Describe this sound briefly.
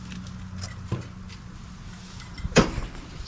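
A few scattered knocks and clatters of things being handled, over a low steady hum.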